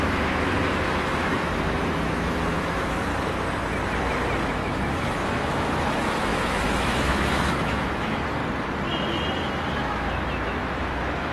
Kiryat Ono, Israel - Street, after noon, traffic